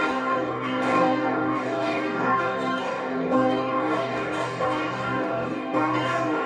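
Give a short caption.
Several church bells ringing together in a full peal. Their strikes overlap in a continuous, uneven rhythm, and the tones ring on between strokes.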